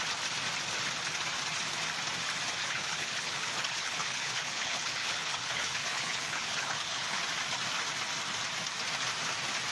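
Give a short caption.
Floodwater rushing, a steady wash of noise with a low rumble.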